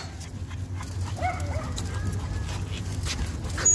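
A dog whining, with a few short, high whimpers and yips over a steady low hum.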